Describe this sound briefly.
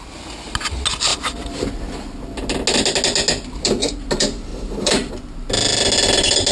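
Brass compression fitting on copper pipe being tightened with an adjustable spanner: scattered clicks of the spanner on the nut.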